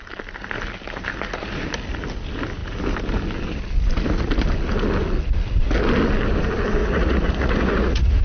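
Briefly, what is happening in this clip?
Mountain bike descending a dirt trail, heard from a camera on the bike.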